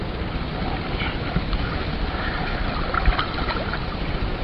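Steady sound of water around a small boat as a gill net is hauled in by hand, with a few faint taps and clicks from handling the net and fish.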